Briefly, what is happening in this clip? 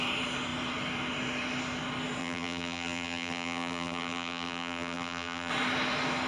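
Cessna 560XL Citation Excel's twin Pratt & Whitney Canada PW545 turbofans running at taxi power as the jet rolls along the taxiway.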